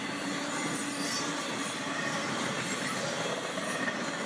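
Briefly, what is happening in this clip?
Florida East Coast Railway intermodal freight train's double-stack and container flatcars rolling past close by.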